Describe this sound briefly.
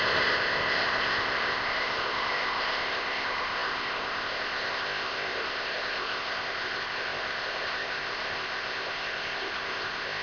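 Radio static: a steady hiss from an untuned radio, with faint whistling tones that come and go.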